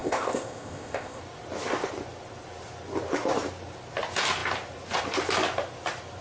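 Paper shopping bag rustling and crinkling as a kitten shifts about inside it, in about five short bursts, the loudest a little past the middle.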